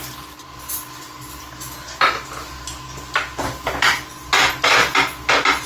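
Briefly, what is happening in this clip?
Hands eating rice and chicken off glass plates.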